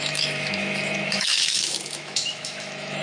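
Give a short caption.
Twin-shaft industrial shredder running with a steady motor hum while its toothed blades crunch and crack hard plastic.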